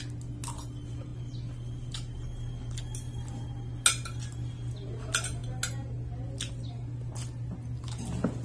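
Metal spoon and fork clinking and scraping against a plate, about a dozen sharp separate clinks with the loudest about three and a half seconds in. A steady low hum runs underneath.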